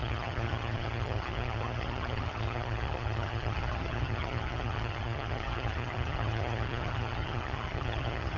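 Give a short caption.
Steady rush of flowing stream water, with a low rumble underneath.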